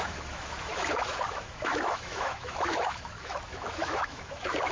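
Water sloshing and splashing in short surges, about one a second.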